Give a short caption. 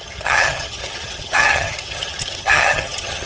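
Cyclist breathing hard during a hard climbing effort.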